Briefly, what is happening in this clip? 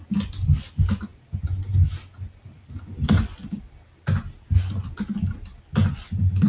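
Typing on a computer keyboard: faint, irregular keystrokes in short runs with brief pauses between them, as code is entered in an editor.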